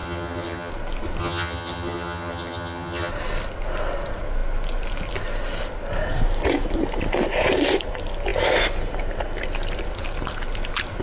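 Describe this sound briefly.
Close-miked eating: a person biting into and chewing a soft, sauce-glazed grilled eel fillet and spicy noodles, with wet chewing and mouth sounds coming in irregular bursts.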